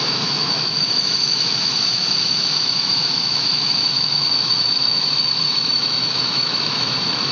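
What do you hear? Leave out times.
Freight train of open-top high-sided wagons rolling steadily past at speed, a continuous rumble and clatter of wheels on rail.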